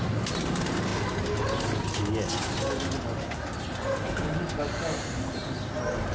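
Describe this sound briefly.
Domestic pigeons cooing in an aviary, over a low murmur of voices.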